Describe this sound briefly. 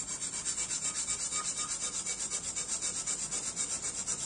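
Steel tanto blade rubbed back and forth on a whetstone, a steady scraping with a bright hiss and no pauses, as the blade's tip (kissaki) and yokote line are ground into shape.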